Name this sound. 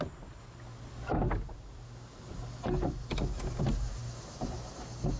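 drill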